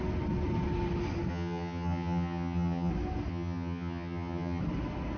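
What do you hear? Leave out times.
Korail electric subway train running, heard from inside the passenger car: a steady rumble of wheels on the rails with a thin electric motor whine slowly falling in pitch as the train loses speed.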